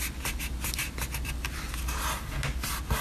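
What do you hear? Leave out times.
Fingers pressing and smoothing a freshly glued, folded cardstock envelope: soft irregular paper rubbing and scratching.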